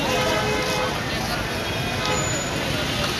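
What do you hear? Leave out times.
Steady low rumble of street traffic and vehicle engines, with brief shouted voices breaking through a few times.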